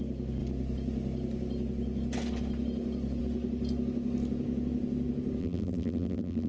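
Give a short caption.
Motorboat engine running steadily at speed.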